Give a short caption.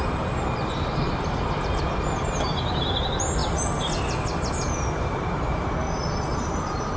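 Birds chirping and trilling in repeated short phrases over a steady rumbling background noise.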